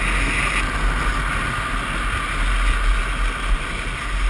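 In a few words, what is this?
wind noise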